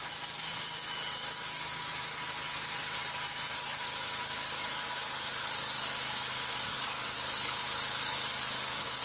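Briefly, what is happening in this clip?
Wood-Mizer LT35 band sawmill running steadily.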